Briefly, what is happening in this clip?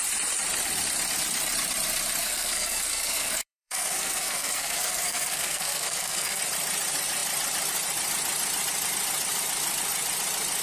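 Renault Mégane 3's 1.5 dCi four-cylinder diesel with Siemens injection idling steadily with diesel clatter just after a reluctant cold start, an engine the owner suspects of drawing air into its fuel system.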